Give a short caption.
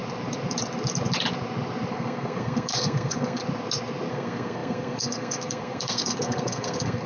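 Typing on a computer keyboard: several short runs of keystrokes with pauses between.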